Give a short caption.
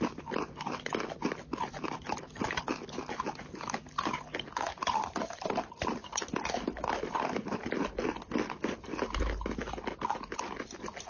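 Close-up biting and chewing of lumps of chalk and clay.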